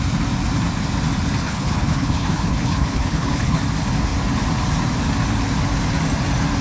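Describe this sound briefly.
Combine harvester running steadily while cutting and threshing soybeans, a constant engine and machinery drone.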